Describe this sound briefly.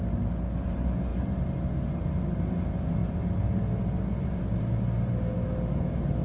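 Interior sound of a Bombardier Flexity light rail car pulling away from a station and getting under way: a steady hum with a low rumble from the running gear, growing slightly louder as it gathers speed.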